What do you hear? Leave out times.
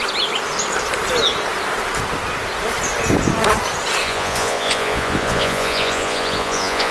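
Honeybees buzzing around hives, a steady hum.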